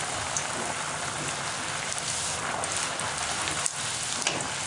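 Rose cookie batter on a metal achappam mould deep-frying in hot oil: a steady sizzle with scattered crackles.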